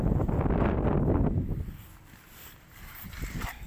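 Wind buffeting the phone's microphone as a loud, low rumble for the first two seconds, then dying down.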